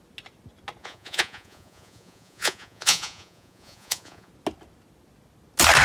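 Metallic clicks and clacks of a magazine going into an AR-15 and the action being worked, then, near the end, a quick string of suppressed .22 LR rifle shots from a blowback conversion upper, ringing off the walls of a small indoor range.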